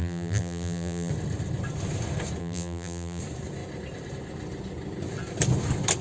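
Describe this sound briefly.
Car running at low speed on a rough dirt road, heard from inside the cabin.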